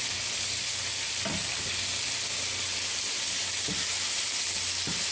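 Beef kabob and chopped peppers, onion and tomato sizzling steadily in a frying pan, with a wooden spoon scraping and knocking softly against the pan about four times.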